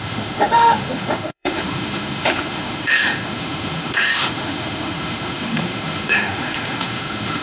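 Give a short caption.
Metal spatula clanking and scraping against a metal wok as beef and greens are stir-fried, with repeated sharp strikes, some ringing briefly, over a light sizzle. Chickens cluck in the background.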